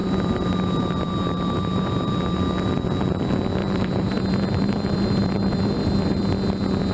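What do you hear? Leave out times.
Electric motor and propeller of a radio-controlled model airplane running steadily in flight, a high motor whine over a constant rush of air.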